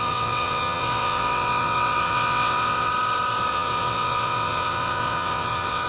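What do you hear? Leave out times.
Flint & Walling SBJ-series centrifugal irrigation pump motor running on worn 6203 ball bearings: a loud, steady high-pitched whine of several held tones over a low hum and hiss. It is the sound of failing motor bearings that need replacing before they seize.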